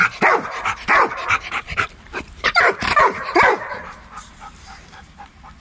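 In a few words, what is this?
dog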